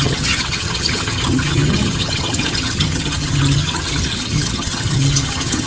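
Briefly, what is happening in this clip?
Water running steadily, as from an open tap.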